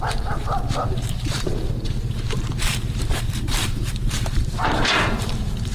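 Footsteps on leaf-covered ground with a steady low rumble underneath. A louder scraping rustle comes about four and a half seconds in.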